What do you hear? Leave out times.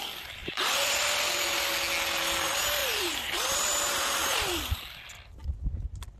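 Electric angle grinder with a cut-off disc cutting through the edge of a cured epoxy-and-cloth composite dash, a steady high whine over gritty cutting noise. It is let off and spun back up a few times.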